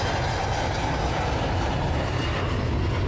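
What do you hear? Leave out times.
Airplane engine noise: a loud, steady jet rush that cuts in and out abruptly.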